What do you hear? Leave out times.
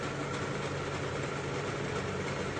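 Motor-driven metalworking machinery running steadily as steel rod is processed, a loud hum with held tones that changes abruptly a few times, with occasional metal clicks.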